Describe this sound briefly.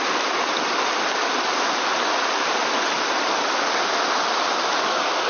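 Mountain stream rushing over rocks and small cascades.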